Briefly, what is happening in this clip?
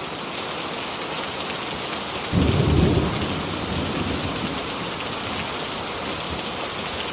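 Steady heavy rain.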